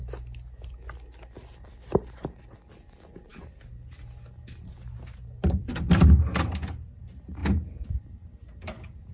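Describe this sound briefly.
Toiletries and small plastic containers being picked up and handled.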